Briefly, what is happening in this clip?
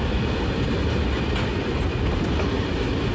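Freight train of Eanos open-top wagons rolling past at speed: a loud, steady rumble of wheels on rails, with clusters of sharp clicks and clatter from the wheels.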